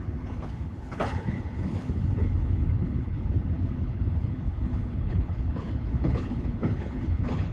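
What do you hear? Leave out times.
Steady low hum of a train standing at a station platform, broken by about nine sharp metallic clicks and knocks.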